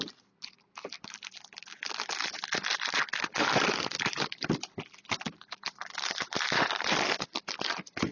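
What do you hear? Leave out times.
Foil wrappers of trading-card packs crinkling and tearing as they are opened by hand, in crackly bursts with short pauses between.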